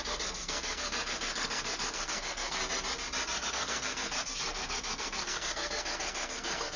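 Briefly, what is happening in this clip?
Continuous rubbing and scraping of fabric against a handheld camera's microphone as the person holding the camera walks.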